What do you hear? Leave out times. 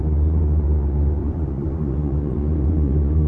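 Cabin noise of an Airbus A320 in flight: a steady rush of airflow and engine drone.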